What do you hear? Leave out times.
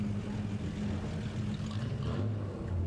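Big vintage straight-six engines of a 1936 Lagonda M45 and a 1937 Bentley Derby tourer running at low revs as the cars roll slowly past.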